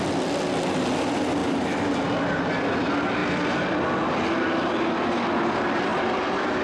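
A pack of dirt-track race trucks racing, their engines running together in a loud, steady drone with several engine notes drifting in pitch.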